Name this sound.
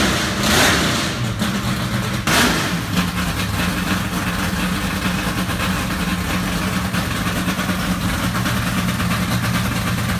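car engine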